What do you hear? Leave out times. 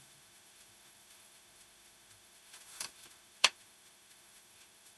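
Steady ticking of a wall clock in a small workshop.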